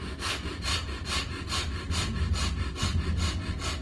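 A man's quick, forceful breaths out through one nostril while the other is held shut, about two a second with softer intakes between, in a yogic breathing exercise.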